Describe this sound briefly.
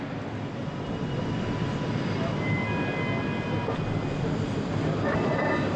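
Steady low mechanical rumble of a factory assembly hall.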